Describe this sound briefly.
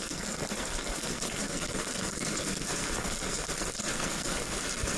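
Canister gas stove burning under a steaming pot that is simmering.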